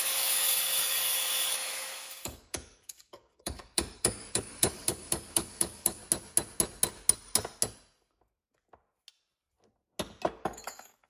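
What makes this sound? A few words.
angle grinder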